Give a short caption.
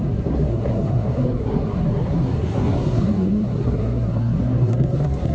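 Motorcycle engine running as the bike rides along, picked up by an onboard camera.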